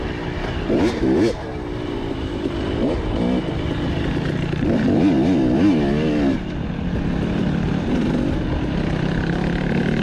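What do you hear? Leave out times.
Off-road motorcycle engine revving up and down as it rides a trail.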